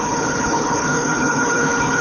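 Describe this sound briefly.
A short ballast train led by a Norfolk Southern SD40-2 locomotive rolling past, the hopper cars' wheels making a steady rumble on the rails.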